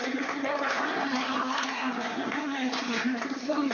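A group of people clapping their hands together in time, a steady beat of roughly two to three claps a second, with voices over it.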